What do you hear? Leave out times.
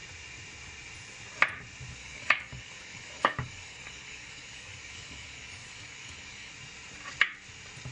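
Kitchen knife cutting peeled potatoes into cubes on a wooden cutting board: irregular sharp knocks of the blade meeting the board, a dozen or more.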